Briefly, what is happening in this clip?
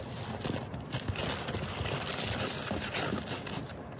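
Rustling and crinkling of a clear plastic packaging bag and a black mesh bag being handled.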